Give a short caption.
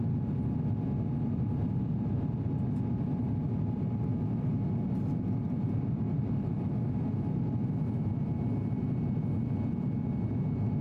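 Steady cabin roar of an Airbus A350-900 in flight, heard at a window seat: engine and airflow noise from its Rolls-Royce Trent XWB engines, with a few faint steady whining tones above it.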